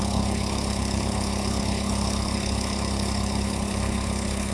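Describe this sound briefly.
Small engine-driven water pump running steadily at one constant speed as it drains the pond.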